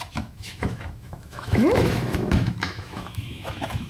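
Thick paper pages and card flaps of a picture book being handled and a page turned: soft rustles with a few light clicks.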